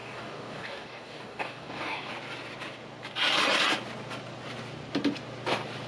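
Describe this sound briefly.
Paper towel rustling and crumpling as it is wiped along a steel kitchen knife blade.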